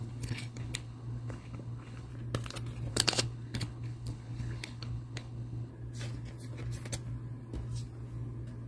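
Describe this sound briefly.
Trading cards being handled off-camera: scattered light clicks and rustles.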